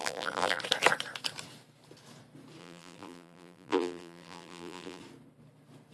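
Folded origami paper crinkling as a paper model is handled in the hand: dense crackles for about two seconds, then only faint rustles.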